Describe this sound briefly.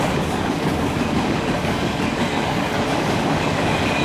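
Steel wheels of a freight train's autorack cars rolling past at speed.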